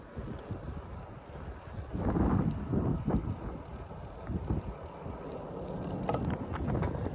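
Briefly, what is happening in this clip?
A bicycle riding over wet pavement: tyre and road noise with small clicks and rattles, and wind on the microphone.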